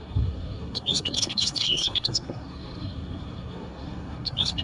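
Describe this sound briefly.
Goldfinch calling.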